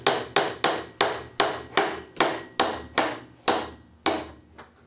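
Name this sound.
tapping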